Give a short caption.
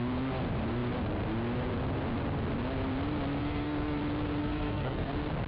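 Racing ATV engine heard from an onboard camera, its note rising in short repeated surges as the throttle is worked.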